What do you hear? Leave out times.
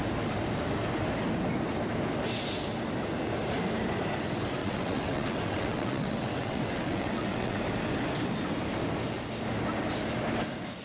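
Double-stack intermodal freight cars rolling past at steady speed.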